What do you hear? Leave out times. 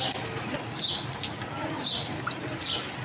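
A bird calling repeatedly.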